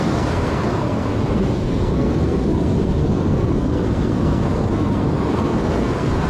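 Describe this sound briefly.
Ocean surf breaking and washing up a sandy beach, a steady rush of noise that swells and eases as waves come in, with wind rumbling on the microphone.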